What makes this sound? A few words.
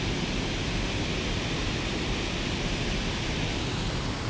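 waterfall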